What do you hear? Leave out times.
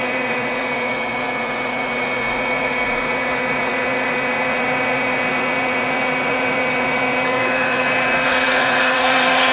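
Heat gun running at 650 °C, its fan motor humming steadily and blowing hot air into an LN2 pot to warm it back up from liquid-nitrogen temperature.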